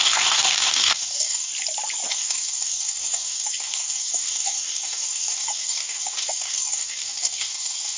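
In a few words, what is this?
pipe outflow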